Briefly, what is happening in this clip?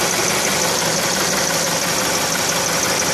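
Ford 2.0L Split Port four-cylinder engine idling steadily, with a fast, even ticking noise running through it; whether the noise comes from inside the engine or from something outside it is not known.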